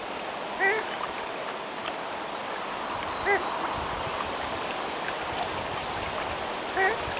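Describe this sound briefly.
Ruffed grouse calling.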